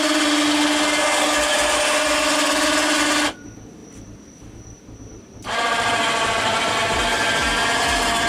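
Electric winch motor running to move a bed platform on steel cables: a steady whine for about three and a half seconds, a stop of about two seconds, then a second, slightly quieter run.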